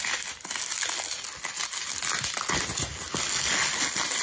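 Plastic bubble wrap crinkling as it is handled and pulled off a boxed book, with many small sharp crackles throughout.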